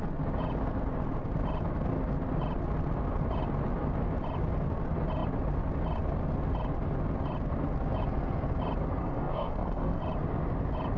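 Steady road and engine noise inside a car's cabin while it cruises at about 80–85 km/h on a highway, with faint, evenly spaced ticks about every two-thirds of a second.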